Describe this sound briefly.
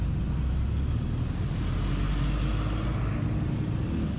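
Road traffic: a steady motor-vehicle engine hum.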